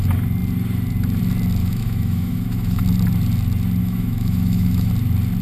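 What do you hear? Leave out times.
Four Winns motorboat's engine running steadily at speed while towing a tube, a loud, constant low drone.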